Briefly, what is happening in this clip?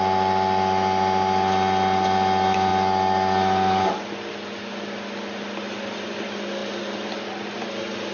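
A wooden stick scraping and rubbing as it spreads a dark liquid finish over wood, with a few sharp taps.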